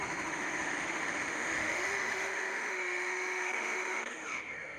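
Drag car engine running at high revs, loud and steady. It rises in pitch about two seconds in and holds there, then drops off with a falling tone near the end.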